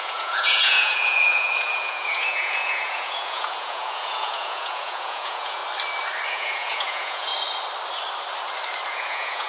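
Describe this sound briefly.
Wild forest songbirds singing and calling over a steady soft hiss.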